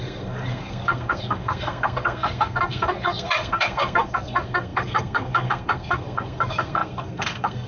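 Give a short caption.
Chickens calling.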